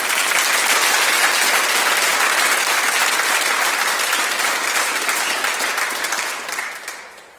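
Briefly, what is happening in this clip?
A class of students in a hall clapping.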